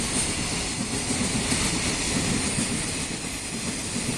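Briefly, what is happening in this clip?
A long train of freight container flatcars, some of them empty, passing at speed: a steady noise of steel wheels running on the rails.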